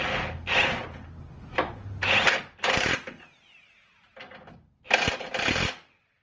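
Cordless 1/2-inch impact wrench hammering on a lower control arm bolt in a series of short bursts, running the bolt in.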